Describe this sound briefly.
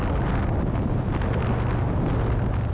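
Harley-Davidson Dyna Street Bob's V-twin engine running steadily at highway cruising speed, with heavy wind noise on the microphone.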